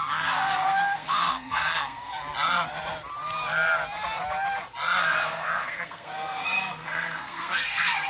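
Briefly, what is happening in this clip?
A flock of domestic geese honking: many short honks overlapping and repeating in quick succession.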